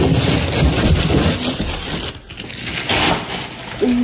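Ice cubes clattering and clinking against each other and their container: a dense run of clatter over the first two seconds, then one more sharp clack about three seconds in.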